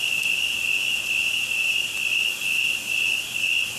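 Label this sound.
spray can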